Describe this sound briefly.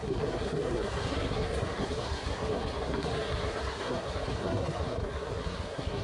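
Jet airliner's engines rumbling as it rolls out along the runway just after landing, heard from a distance with a faint steady whine in the rumble and wind on the microphone.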